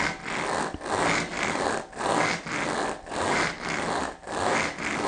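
Steel balls rolling inside a smovey ring's hollow spiral tube, giving a rhythmic rushing rattle that surges about once a second as the ring is bounced overhead.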